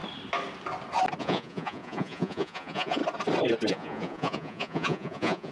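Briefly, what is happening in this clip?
Lubricated rubber inner tube being stuffed and pushed through the filler hole of a motorcycle fuel tank: irregular rubbing and scraping of rubber on the metal tank, with short knocks and clicks throughout.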